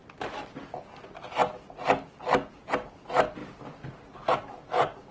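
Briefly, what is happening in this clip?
Hand tools carving raw green birch.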